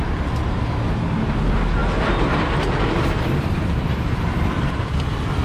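Road traffic passing close by: a steady rumble of cars and lorries.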